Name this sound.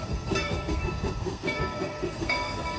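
steam locomotive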